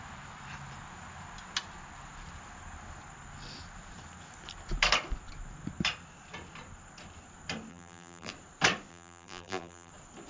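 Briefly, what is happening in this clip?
Scattered knocks and clicks of tools being handled.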